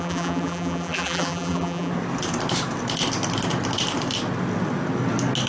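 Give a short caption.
Quick runs of light clicks and taps on a ceramic tile floor as a puppy scrambles about, its claws and the small plastic toy it paws at clattering on the tiles. The clicks come in bursts.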